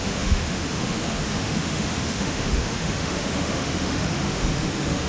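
A waterfall's water rushing, loud and steady.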